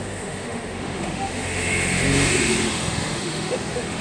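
An engine passes close by, growing louder to a peak about two and a half seconds in, then fading.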